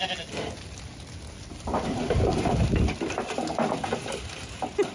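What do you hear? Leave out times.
Zwartbles sheep bleating as the flock charges out to feed.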